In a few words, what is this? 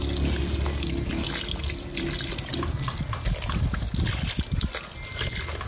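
hose water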